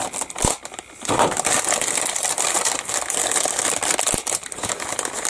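Clear plastic parts bag crinkling and rustling as it is handled and slit open with a hobby knife, with two sharp clicks, one just under half a second in and one about four seconds later.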